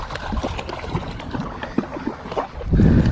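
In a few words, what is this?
wind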